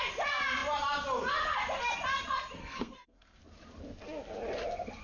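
Several children's voices talking and calling over one another, cut off suddenly about two and a half seconds in, with only a faint, quieter background after.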